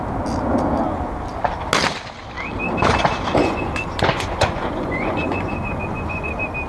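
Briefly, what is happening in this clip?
Shotgun shots on a clay trap range.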